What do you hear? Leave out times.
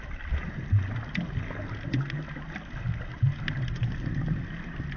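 Muffled underwater ambience: water moving and gurgling around a submerged camera, with an irregular low rumble and a few sharp knocks.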